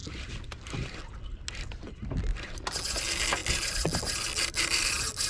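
Large saltwater spinning reel being cranked, its gears whirring steadily as line is wound in; the whirring grows louder about two and a half seconds in.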